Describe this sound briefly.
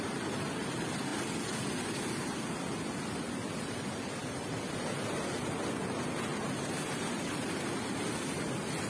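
Strong waves in a rough sea breaking against the shore and a wooden seawall.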